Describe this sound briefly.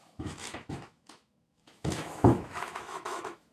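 A string of short rustling and scraping bursts with a few sharper knocks, from a person in a heavy work jacket handling and shifting a wolf carcass on a shed floor.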